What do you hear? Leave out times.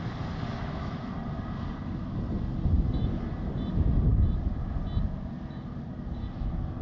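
Kubota DR6130SX combine harvester's diesel engine and threshing machinery running steadily while harvesting rice, with wind gusting on the microphone.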